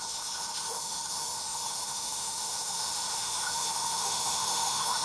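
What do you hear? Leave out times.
Underwater sound at a pahoehoe lava flow front forming pillow lava: a steady water-like hiss and rushing that grows slightly louder, over a faint steady low hum.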